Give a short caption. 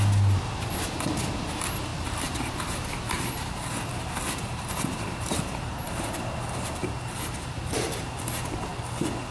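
Scattered light clicks and taps as a new oiled foam air filter on its cage is worked by hand into a Honda CR125's airbox.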